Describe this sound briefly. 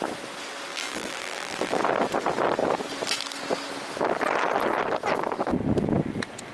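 Wind buffeting the camera microphone in gusts, with rustling from footsteps through dry grass.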